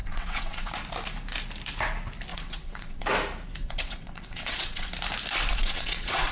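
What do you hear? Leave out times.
An Upper Deck Black Diamond trading card box being opened by hand, with crinkling and tearing of its packaging and a run of sharp cardboard snaps.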